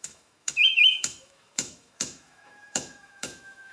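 Hammer knocking nails into a mango tree trunk: about nine sharp, evenly spaced blows, roughly two a second. A short high squeal about a second in coincides with the loudest blows.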